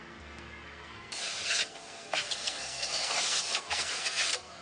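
Canister vacuum cleaner running, starting about a second in. It makes a steady whine and surging hiss as the nozzle sucks at the floor.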